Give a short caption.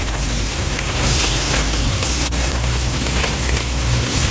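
Sliced bitter melon and dried shrimp sizzling steadily in hot oil in a nonstick wok as they finish frying, with chopped tomato just added. A wooden spatula stirs and scrapes through them now and then.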